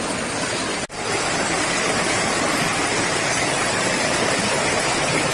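Shallow rocky river flowing over and between boulders: a steady rush of running water, broken by a momentary gap about a second in.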